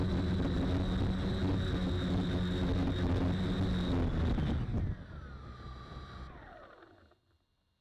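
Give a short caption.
Four brushless outboard motors (2212, 1000 kV) and propellers of a small H-frame quadcopter, heard from its onboard camera, running steadily in flight with a high whine.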